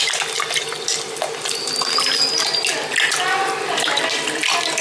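Water sloshing and splashing in a steel pot as a hand rubs salted dried fish to wash the salt off, with small irregular splashes throughout.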